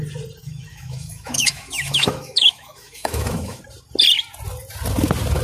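Caged budgerigars chirping: a handful of short, sharp calls scattered through, with a burst of rustling in the last second or two.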